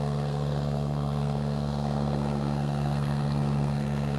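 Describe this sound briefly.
Tractor diesel engine running steadily at a constant speed.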